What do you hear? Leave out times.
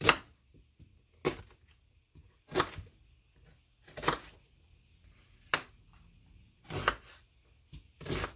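Kitchen knife chopping an onion on a wooden cutting board.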